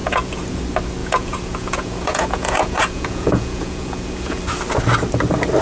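A clear plastic display case being handled and opened, with scattered light plastic clicks and taps and a few louder knocks in the middle and just before the end.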